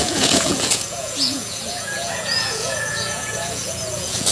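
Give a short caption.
Roosters clucking low and repeatedly.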